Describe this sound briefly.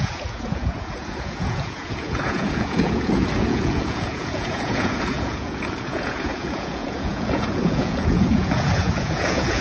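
Wind buffeting the microphone in uneven gusts, over the wash of sea water.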